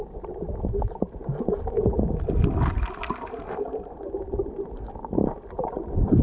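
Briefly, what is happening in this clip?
Muffled water noise heard underwater, an uneven rushing and gurgling.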